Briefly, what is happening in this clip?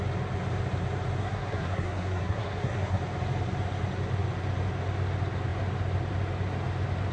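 Liebherr 964 crawler excavator's diesel engine running with a steady deep drone as the machine tracks off a lowboy trailer.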